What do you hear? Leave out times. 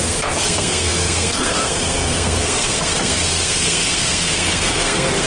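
Sundae soup boiling hard in a black earthenware pot (ttukbaegi) on a gas burner: a dense, steady bubbling hiss over a low steady hum, with a few light knocks.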